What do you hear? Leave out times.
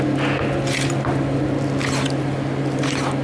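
Knife blade scratching and clicking along venison loin bones as the meat is cut away from the rack, in irregular short scrapes. The scratching is the sign of the blade riding on the bone. A steady low hum runs underneath.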